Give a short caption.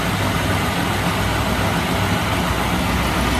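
Homemade magnet-engine rig driven by a 12 V DC electric motor, running steadily with a mechanical whir from its spinning wheels and crankshafts.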